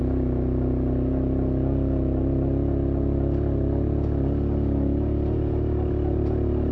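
ATV engine running at a steady pace while being ridden, a constant drone with little change in pitch.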